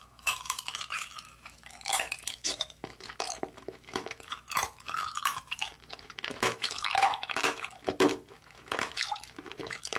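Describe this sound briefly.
Shine Muscat grape tanghulu being eaten close to the microphone: the hard sugar shell cracks and crunches in a long run of irregular bites and chews.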